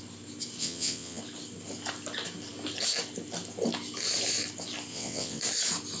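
Pug mother and her ten-day-old puppies snuffling and breathing noisily, with the small wet sounds of the puppies nursing. Short noisy breaths come at the start and again about two and a half and five and a half seconds in.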